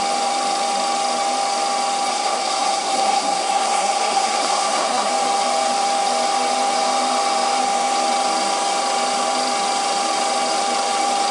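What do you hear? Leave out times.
Hafco AL960B metal lathe running with a four-jaw chuck, a steady whine made of several fixed tones.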